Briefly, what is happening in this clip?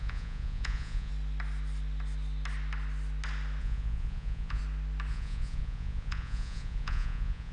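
Chalk writing and drawing on a chalkboard: short, irregular scratchy strokes and taps as numbers, letters and arrows are drawn, over a steady low electrical hum.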